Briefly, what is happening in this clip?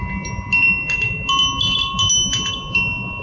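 Two small handheld wind chimes rocked gently by hand, giving a continuous random tinkling of clear, high ringing notes that overlap and sustain.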